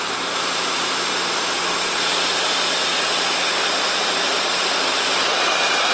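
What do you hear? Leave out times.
Sharp Twin Energy vacuum cleaner running with a loud, steady whir, its tone shifting several times.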